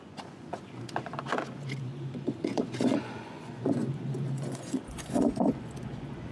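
Stones clicking, knocking and scraping as rocks are shifted by hand, in a string of short clatters with the loudest pair about five and a half seconds in.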